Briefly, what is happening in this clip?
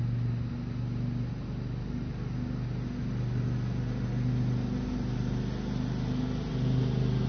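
Grasshopper Model 612 zero-turn mower running steadily as it is driven across the lawn.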